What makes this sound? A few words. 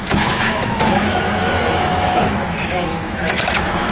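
car ignition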